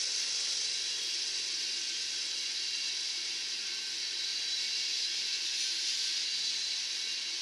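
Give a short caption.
A freight train of tank cars rolling past close by: steel wheels on rail give a loud, steady, high-pitched hiss and whine.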